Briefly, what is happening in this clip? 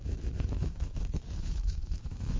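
Fingernails scratching fast and without letup on a star-shaped object.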